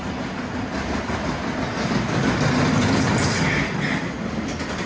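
Interpark Rampage roller coaster train running along its track, a steady rumble that grows louder about three seconds in and then eases off.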